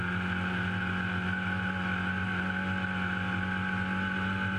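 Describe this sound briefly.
Trophylite desert race truck's engine running hard at a steady high speed, with constant road and wind rumble.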